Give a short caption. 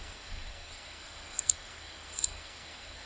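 Computer mouse clicking.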